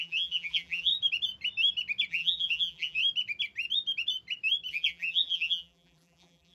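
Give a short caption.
Female opior (Javan grey-throated white-eye) calling.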